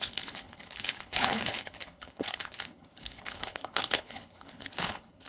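Trading cards and their plastic packaging being handled by hand: irregular crinkling and rustling with small clicks, a little louder about one and a half seconds in and again near the end.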